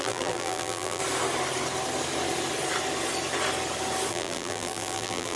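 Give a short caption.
Sumitomo SH210 hydraulic excavator at work: its diesel engine running steadily with scraping and a few sharp clunks as it loads soil into a dump truck.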